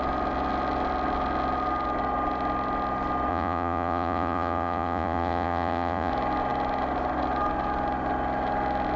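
Kubota compact tractor's diesel engine running at a steady speed, with an even pitch throughout, while the front-loader grapple scoops up leaves.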